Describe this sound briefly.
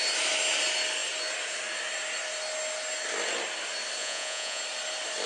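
Upright stick vacuum cleaner running steadily with a motor whine.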